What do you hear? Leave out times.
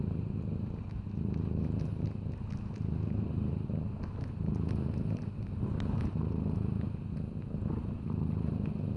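Domestic cat purring steadily while suckling on a crocheted scarf.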